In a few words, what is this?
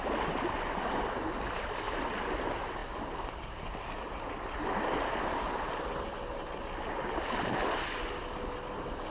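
waves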